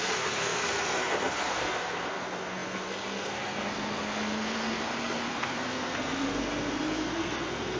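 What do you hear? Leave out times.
Volvo FE Hybrid refuse truck driving past over steady tyre and road noise.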